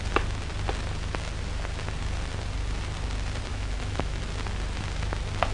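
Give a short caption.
Background noise of an old film soundtrack: a steady low hum with scattered clicks and pops.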